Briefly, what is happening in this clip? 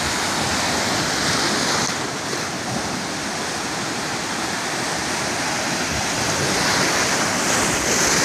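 Ocean surf: a steady wash of small waves and water moving around.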